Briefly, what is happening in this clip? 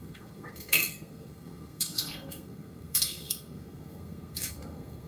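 A metal spoon clinking and tapping lightly, about seven separate knocks spread out, as butter is scooped and knocked off into a slow cooker.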